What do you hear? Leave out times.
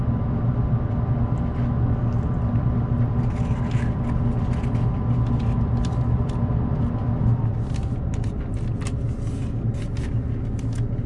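A JR Kyushu 787 series electric train stands in the station with its doors shut, and its onboard equipment hums steadily with a low drone and several held tones.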